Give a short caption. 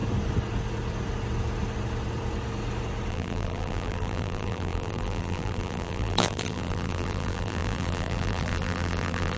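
Recovery truck's engine idling steadily with a constant low hum, running while its crane lifts the motorbike.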